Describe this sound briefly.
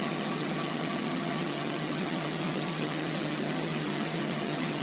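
Wood lathe spinning at high speed with a steady hum and a faint higher whine, as a rag is pressed against the turning wooden bowl to heat it and burn in shellac friction polish.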